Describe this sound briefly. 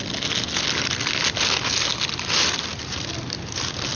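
Plastic courier pouch being crinkled and torn open by hand, a run of irregular crackling and crinkling.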